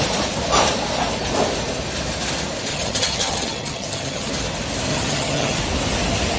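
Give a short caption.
Freight train of tank cars and covered hoppers rolling past at close range, steel wheels rumbling and clicking over the rail joints.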